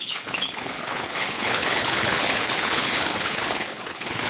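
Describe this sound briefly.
Canaries flapping their wings in a flurry inside a wire flight cage, startled by a hand reaching in to catch one.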